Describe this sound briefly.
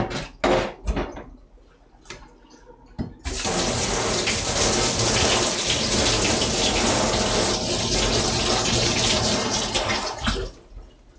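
Kitchen tap running into a stainless steel sink while a vegetable is rinsed.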